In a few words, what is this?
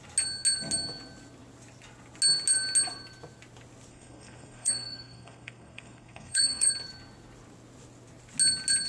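bell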